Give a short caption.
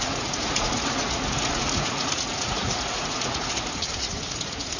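Steady rain falling on trees and leaf-covered ground.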